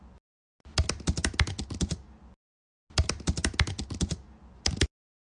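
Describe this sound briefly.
Computer keyboard typing.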